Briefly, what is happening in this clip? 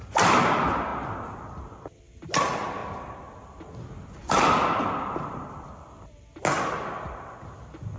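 Badminton rally.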